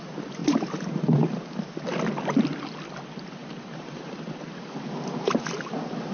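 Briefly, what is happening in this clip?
Small boat drifting on a river.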